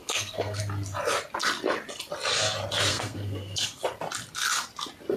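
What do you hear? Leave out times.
Close-up eating sounds: a person chewing a mouthful of chicken curry and rice, with many irregular wet mouth smacks and clicks.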